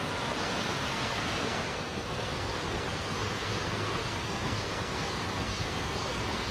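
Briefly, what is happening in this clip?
Rushing stream water.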